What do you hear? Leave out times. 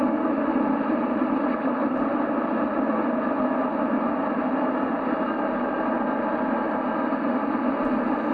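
Steady radio static: an even hiss with no tones or voices, thin and band-limited like a receiver's speaker audio.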